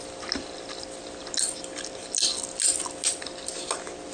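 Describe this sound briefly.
Close-miked chewing: a person eating a mouthful of rice and chicken, with a series of short sharp wet mouth clicks and smacks scattered through.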